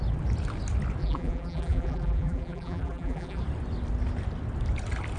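Wind buffeting the camera microphone in a steady low rumble, with faint short high chirps scattered through it.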